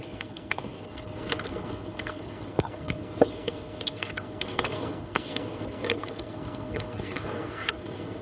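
Spatula scraping thick cream out of a stainless-steel Thermomix mixing bowl, with irregular clicks and taps of the spatula against the metal, over a faint steady hum.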